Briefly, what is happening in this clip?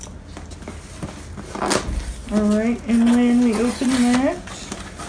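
A small key knife slitting the packing tape of a cardboard box, with scattered scrapes, clicks and tearing of tape and cardboard.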